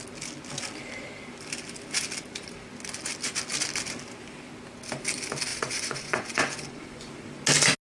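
Knife cutting through soft bread pudding and scraping over the aluminium foil beneath it: faint scratching and light clicks, getting busier toward the end, with a louder crinkling scrape just before the sound cuts out for a moment.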